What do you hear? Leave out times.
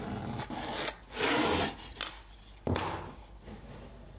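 Wood being slid and rubbed across a workbench.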